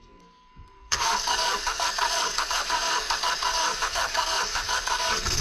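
Honda 2.2 i-CTDi (N22A2) four-cylinder diesel being cranked by the starter motor, a rhythmic churning that begins about half a second in and lasts about four seconds, then catching and settling into a steady idle near the end. This is its first start after a timing chain replacement.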